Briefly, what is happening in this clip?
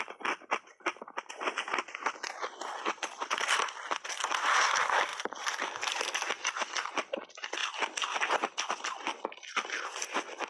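Big mouthfuls of shaved ice being bitten and chewed.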